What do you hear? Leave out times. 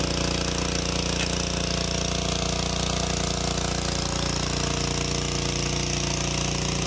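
Small engine-driven water pump running steadily under load, pumping water out of the pool.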